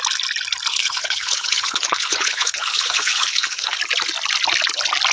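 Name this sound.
pouring water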